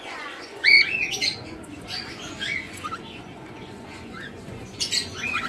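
Cockatiels calling: short arching chirps, the loudest cluster about a second in and another about five seconds in.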